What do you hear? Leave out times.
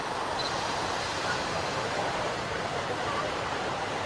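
Small North Sea waves breaking and washing up on a sandy beach, a steady rushing surf, with a few faint distant shouts of bathers here and there.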